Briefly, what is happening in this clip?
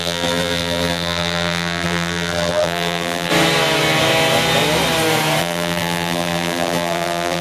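A petrol chainsaw running continuously at speed, its engine pitch rising and falling as it works.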